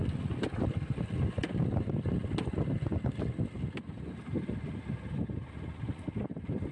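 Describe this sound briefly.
Strong wind buffeting the microphone on a small outrigger boat in choppy water. Irregular knocks against the bamboo outrigger and water splashing at the hull come through as a yellowfin tuna is gaffed alongside.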